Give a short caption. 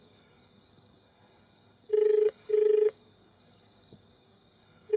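Telephone ringing tone played through a station emergency help point's intercom speaker.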